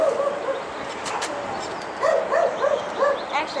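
Dog barking in quick runs of short, high yips: one run at the start and another from about two seconds in.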